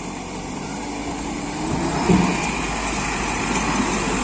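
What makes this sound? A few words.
truck engine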